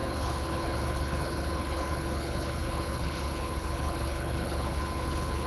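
Steady low hum with a constant thin whine from a stationary electric express train's running equipment, unchanging throughout.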